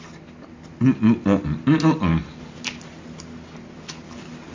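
A man with his mouth full of cheeseburger makes a quick run of five or six short muffled hums about a second in, followed by faint chewing clicks.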